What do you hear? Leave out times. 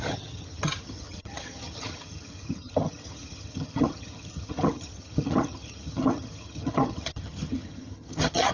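Kitchen knife knocking on a wooden cutting board as beef and sheep tail fat are cut into cubes.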